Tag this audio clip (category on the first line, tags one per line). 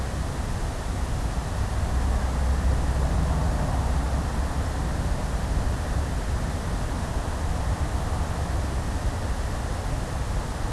Soundscapes > Nature
alice-holt-forest
field-recording
natural-soundscape
nature
raspberry-pi
soundscape